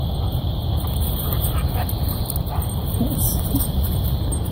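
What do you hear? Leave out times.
Dogs moving about close by, heard faintly over a steady low rumble on the microphone.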